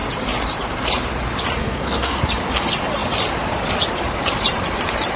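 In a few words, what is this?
footsteps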